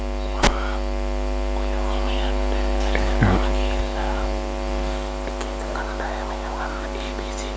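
Steady electrical mains hum through a corded microphone's sound system, with a single sharp click a little under half a second in. Faint whispered speech runs under it in the second half.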